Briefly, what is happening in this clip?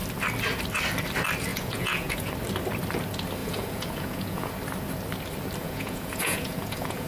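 Several kittens eating from a shared plate: faint, irregular chewing and smacking clicks.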